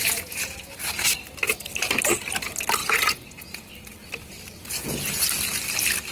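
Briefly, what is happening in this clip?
Castor-bean-cake fertilizer water being poured from a cup into potted ferns, trickling and splashing over the leaves and soil in several separate pours.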